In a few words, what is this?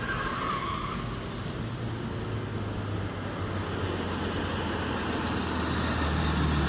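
car engine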